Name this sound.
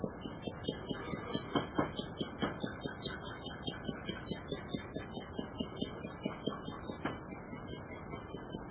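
spice jar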